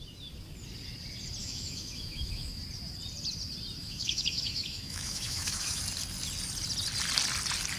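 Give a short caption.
Outdoor nature ambience: birds chirping and calling over a steady high-pitched drone.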